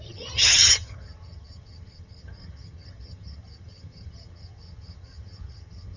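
A dog's single short, loud yelp about half a second in, over faint, high, steady cricket chirping at about five pulses a second.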